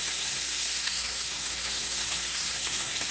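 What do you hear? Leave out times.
Freshly washed cut cabbage frying in hot bacon grease in a skillet as it is added by the handful: a steady sizzling hiss with light crackles.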